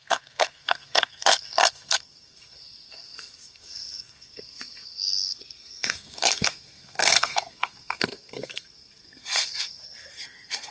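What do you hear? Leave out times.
Kitchen knife chopping red onions on a plastic cutting board: sharp taps of the blade hitting the board, in runs with pauses between.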